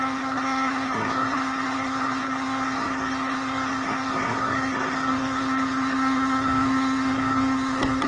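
Compact DeWalt trim router running at full speed as the spindle of an OpenBuilds LEAD 1010 CNC machine, a steady high motor whine with hiss, while the gantry moves it over the work. Two sharp clicks come near the end, just before the sound cuts off.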